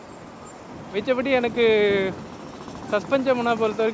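A man talking, with a pause in the first second, over steady wind and road noise from a moving scooter.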